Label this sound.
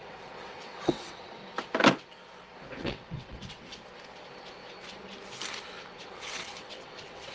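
plastic packaging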